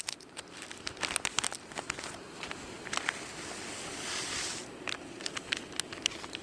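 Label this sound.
packaging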